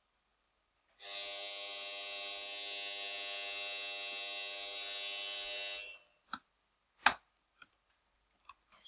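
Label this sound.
computer keyboard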